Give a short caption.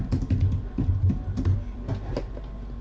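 Typing on a computer keyboard.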